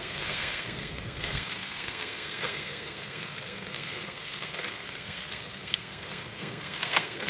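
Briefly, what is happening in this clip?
Dry sugarcane stalks and leaves rustling and crackling as they are gathered and loaded onto a cane truck, with scattered sharp knocks as stalks land on the load.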